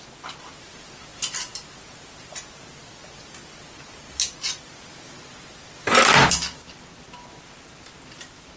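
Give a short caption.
Scattered small clicks and taps as hand tools and a thin drinks-can aluminium template are handled at a steel bench vise.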